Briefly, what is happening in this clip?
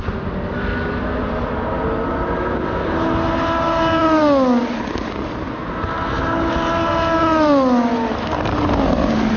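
Several IMSA race cars passing one after another at full speed. Each engine's pitched note falls sharply as the car goes by.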